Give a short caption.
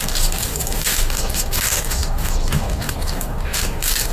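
Foil trading-card pack wrappers crinkling and tearing, with cards rustling as they are handled, in quick irregular crackles.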